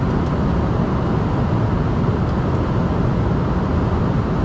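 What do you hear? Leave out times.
Steady cabin noise inside an Embraer ERJ-145 airliner: an even roar of its rear-mounted turbofan engines and the airflow, heaviest in the low range and unchanging throughout.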